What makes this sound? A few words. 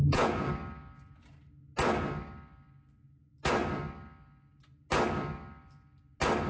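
pistol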